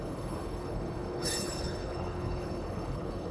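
Flange roll forming machine line running with a steady mechanical hum. About a second in there is a brief high metallic squeal.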